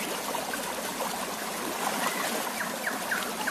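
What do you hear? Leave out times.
Steady flowing water, with short bird chirps and call notes scattered throughout, some in quick runs of repeated notes.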